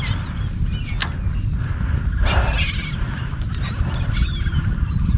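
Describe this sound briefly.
Many birds calling at once, short high chirps and squawks overlapping throughout, over a steady low rumble.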